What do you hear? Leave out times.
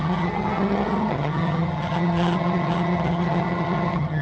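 Peugeot 206 WRC's turbocharged four-cylinder rally engine, heard from inside the cabin, revving hard and falling back repeatedly as the car is driven fast around a circuit, with sudden pitch drops at gear changes. Tyres squeal at times through the corners.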